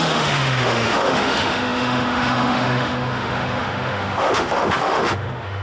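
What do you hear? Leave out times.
Air-combat soundtrack of World War II fighters.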